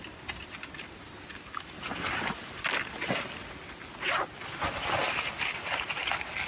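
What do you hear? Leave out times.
Bouts of rustling, crunching and tearing from dry material being handled, with a few sharp snaps.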